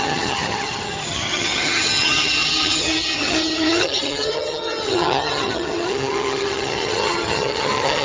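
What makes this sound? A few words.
RC boat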